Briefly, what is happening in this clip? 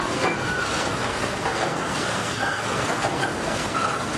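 Olive oil mill machinery running: a loud, steady mechanical din, with brief high tones now and then.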